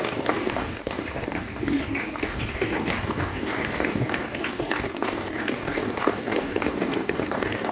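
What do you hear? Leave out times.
Audience applause.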